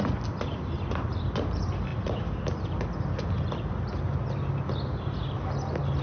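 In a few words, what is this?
footsteps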